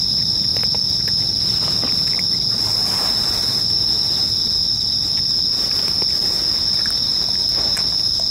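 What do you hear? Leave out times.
A steady, high chorus of insects chirring without a break.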